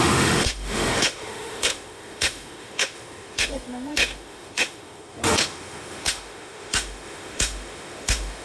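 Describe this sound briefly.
A heating flame hisses steadily.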